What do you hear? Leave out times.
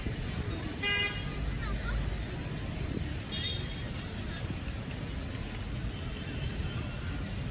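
Outdoor crowd and traffic ambience.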